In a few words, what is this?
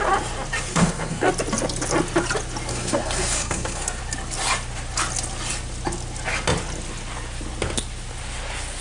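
dishes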